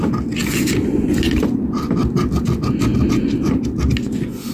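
Scratch-off coating being scraped off a Colossal Cash lottery scratch ticket with a small scratcher tool, in a run of short, irregular scraping strokes.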